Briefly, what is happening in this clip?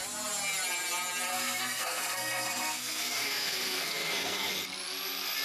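Corded angle grinder with a cutting disc cutting through rusty steel flatbed rails: a loud, steady grinding hiss over the motor's high whine.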